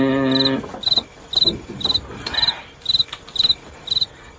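Cricket chirping, about two short chirps a second, used as the stock sound of an awkward silence. In the first second a man's voice holds a single steady note over it.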